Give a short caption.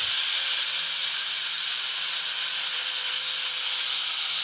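Quick metallic taps of a chipping hammer knocking slag off a fresh weld.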